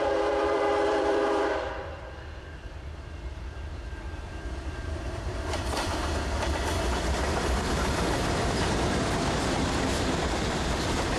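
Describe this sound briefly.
Diesel freight locomotive's multi-chime air horn sounding the grade-crossing signal: long, long, short, long.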